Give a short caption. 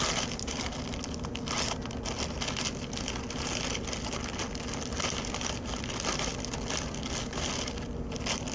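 Tape being pulled off the roll and wrapped around a silver coin ring, crinkling and rustling in irregular bursts, with a couple of sharp clicks as it is handled. A steady low hum runs underneath.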